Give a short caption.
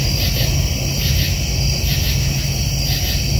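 A steady low industrial hum carries across the night from a foundry plant.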